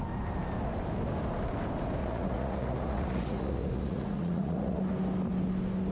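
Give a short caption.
Yamaha outboard motor running as the boat gets under way, with wind rumbling on the microphone.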